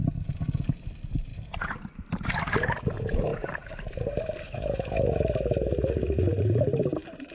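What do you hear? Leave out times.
Muffled underwater water sound as heard by a submerged camera.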